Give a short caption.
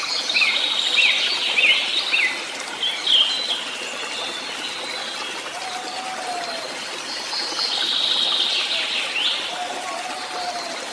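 Nature ambience of birds chirping and calling over a steady trickle of running water.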